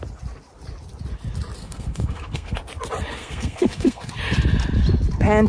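A Zwartbles sheep bleating, one quavering call near the end, over a low rumble of wind on the microphone.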